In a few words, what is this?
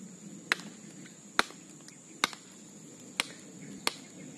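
knife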